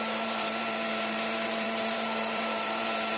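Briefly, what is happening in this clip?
A motor-driven machine running steadily: a loud, even whirring rush with a constant hum that never changes pitch or level.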